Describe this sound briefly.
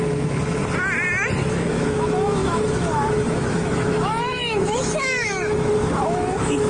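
Farm tractor engine running steadily, heard from the trailer it is towing, with a constant drone throughout. Voices call out over it several times.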